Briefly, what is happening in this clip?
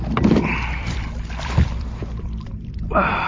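Handling a landed fish in a landing net beside a plastic kayak: a few sharp knocks and rustling bursts.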